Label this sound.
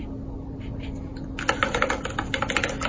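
paintbrush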